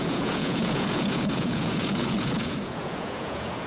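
Torrent of water bursting out through a concrete dam: a steady rushing of water that eases slightly just before three seconds in.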